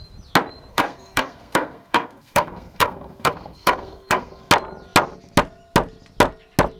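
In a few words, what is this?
meat mallet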